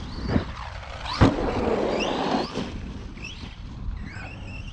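ARRMA Kraton 4S V2 radio-controlled truck's electric motor whining up and down in pitch under repeated throttle. A sharp knock comes about 1.2 seconds in, followed by about a second of rushing noise.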